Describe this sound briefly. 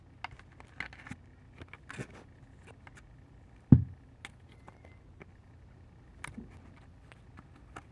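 Camera handling noise from Siamese kittens pawing at and bumping against the camera at close range: scattered sharp clicks, scratches and taps.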